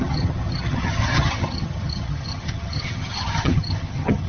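A cricket chirping steadily, short high chirps about twice a second. Under it, low rumbling and a few knocks from the fabric drone carrying case being handled.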